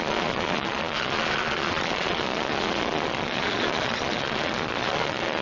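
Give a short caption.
Racing kart engine heard from the onboard camera, its pitch climbing steadily as it accelerates and dropping back as it eases off, several times over. A heavy rush of wind and track noise runs under the engine throughout.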